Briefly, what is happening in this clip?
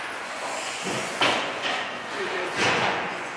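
Ice hockey practice in an echoing rink: skates scraping the ice, sticks and pucks clacking, and voices calling out.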